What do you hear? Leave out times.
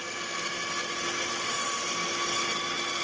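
Bandsaw running steadily, its blade cutting lengthwise through a striped laminated wooden longboard deck to trim away a crack.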